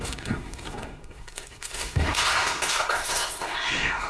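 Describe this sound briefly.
Scattered crackles and clicks.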